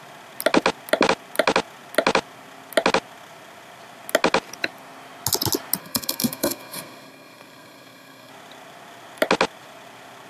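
Computer mouse and keyboard clicking: short sharp clicks, each a quick double tick, spaced about half a second apart, then a quicker run of clicks around the middle as a word is typed, and one last click near the end.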